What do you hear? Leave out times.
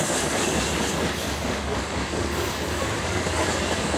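Freight train of covered hopper cars rolling steadily past close by: a continuous rumble of steel wheels on rail, with clickety-clack as the wheels cross the rail joints.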